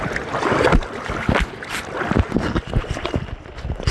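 Irregular sharp knocks and bumps, about seven in four seconds, over a steady rush of river water: handling noise against a phone in a waterproof case while a hooked bass is brought in by hand.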